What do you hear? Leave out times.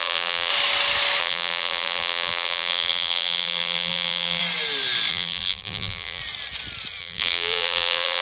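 Corded angle grinder cutting through a wheel screw that spins instead of unscrewing.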